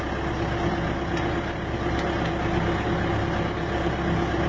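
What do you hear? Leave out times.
Vehicle engine running steadily as it drives along a dirt road, heard from on board, with an even hum and no change in speed.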